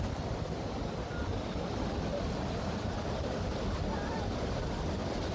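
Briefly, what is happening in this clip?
Steady loud rush of white water pouring over a weir or rapids below a footbridge.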